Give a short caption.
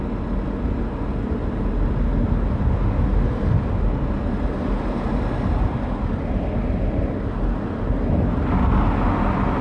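Audi A8-family sedan driving on a road: a steady rumble of engine and tyre noise.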